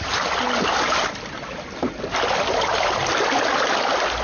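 Splashing water as stream water is thrown by hand over a heap of freshly dug sweet potatoes to wash them. It comes in two spells with a short lull about halfway, and a single short knock about two seconds in.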